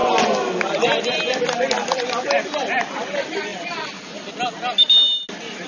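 Footballers' voices shouting and calling to each other during play, with a few sharp knocks about two seconds in. Near the end a brief high tone sounds and the audio cuts off abruptly.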